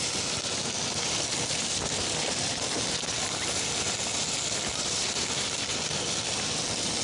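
Prawn curry gravy sizzling in a hot wok, a steady hiss. A few faint clicks come from metal tongs against the pan and plate as the prawns are lifted out.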